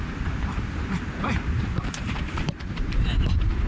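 Wind buffeting the microphone, with a few sharp thuds of a football being struck during a one-touch passing and shooting drill.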